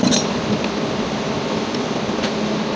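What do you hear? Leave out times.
A few light metallic clinks of a bolt and spanner against the rusty iron housing of a donkey water pump being put back together.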